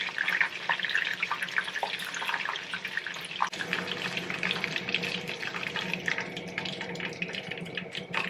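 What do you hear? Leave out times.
Breaded chicken thigh cutlet deep-frying in oil.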